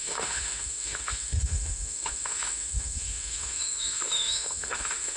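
Rural outdoor ambience: a steady high-pitched insect drone with scattered faint clicks and rustles, a brief bird chirp about four seconds in, and a short low rumble near the two-second mark.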